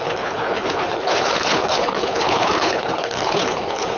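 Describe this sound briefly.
Rustling and crinkling of a plastic sack of wood pellets being handled, with scattered small clicks.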